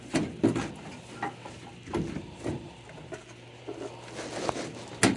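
Scattered light knocks, clicks and scrapes of hands working metal and plastic parts inside a furnace cabinet, irregular, with a small flurry near the end.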